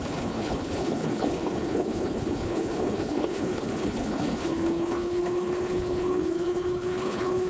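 Steam train running, heard from an open carriage window with rumbling, wind-blown running noise. About halfway through the steam locomotive's whistle starts a long steady blast, held to the end, with a second tone joining partway.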